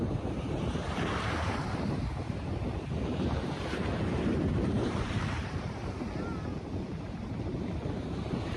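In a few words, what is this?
waves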